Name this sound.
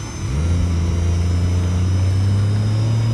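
vehicle engine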